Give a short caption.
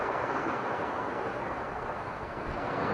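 Small sea waves breaking and washing in over a stony shore.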